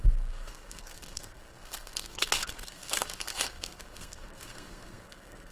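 A Panini Select baseball card pack's wrapper being torn open and crinkled by hand as the cards are pulled out: soft scattered crackles, busiest around the middle.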